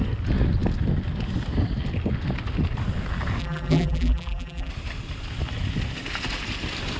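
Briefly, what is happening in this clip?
Wind rushing over the microphone of a camera on a mountain bike riding down a dirt forest singletrack, mixed with the tyre noise of rolling over dirt, stones and dry leaves.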